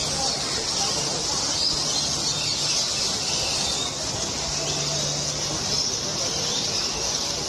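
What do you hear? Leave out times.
Many parrots calling together, a dense, continuous high-pitched chatter and squawking.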